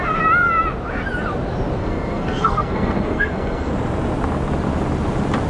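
Wind rushing over the microphone as a steady, noisy rumble. Over it come a few short high-pitched calls, the longest cluster lasting about a second and a half at the start.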